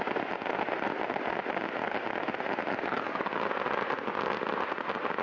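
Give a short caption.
Fireworks finale.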